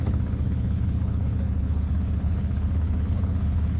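ATV engine running steadily as the quad rolls slowly along a trail, a low, even drone with no change in speed.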